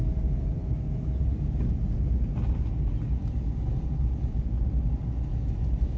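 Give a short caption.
Car driving slowly along a gravel road, heard from inside the cabin.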